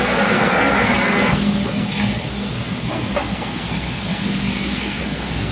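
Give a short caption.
Plastic sheet extrusion line running: a steady machine hum with continuous mechanical noise.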